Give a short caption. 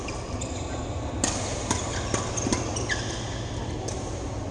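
Badminton rackets hitting a shuttlecock during a rally.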